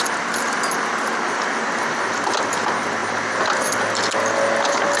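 Keys jangling on a key ring as a car door is unlocked with the manual key and pulled open, with a few sharp clicks from the lock and door.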